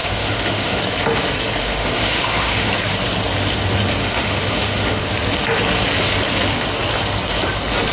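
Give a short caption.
Pasta being stirred with spoons in a wide pan on the stove, with a steady low sizzle.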